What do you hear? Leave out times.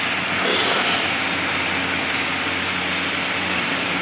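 Electric-motor-driven wood lathe running while a long hand-held chisel cuts a large spinning wooden vessel: a steady hiss of the cut over the motor's low hum, with a few brief louder scrapes as the tool bites.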